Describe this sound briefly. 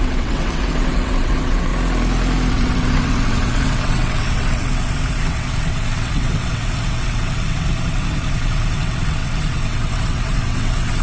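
Suzuki Bandit 1250's inline-four engine running steadily on the stand, held at an even speed with no revving.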